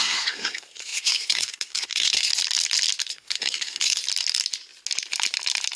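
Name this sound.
plastic bag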